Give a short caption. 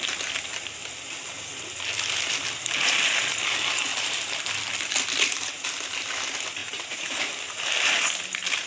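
Dry Maggi instant noodle cakes being crushed by hand and crumbled into a metal wok, an irregular crackling and rustling of brittle noodles.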